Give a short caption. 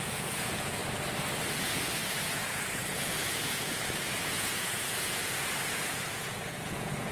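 Steady rush of water along the bow of a moving boat, with wind buffeting the microphone.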